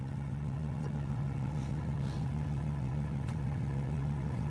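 Off-road SUV engine idling steadily, with a sharp click at the start and a few faint clicks over the steady hum.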